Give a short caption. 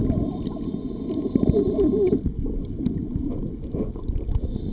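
Muffled underwater rumble and gurgling of water moving around a submerged camera, rising and falling unevenly.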